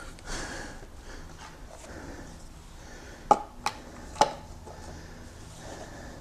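Light handling noises from plastic motor-oil bottles being opened and handled during an oil refill, with three sharp clicks close together a little past the middle.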